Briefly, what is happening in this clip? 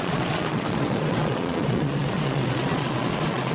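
Heavy storm rain pelting a car's windscreen and roof, heard from inside the moving car: a steady, dense hiss with the car running underneath.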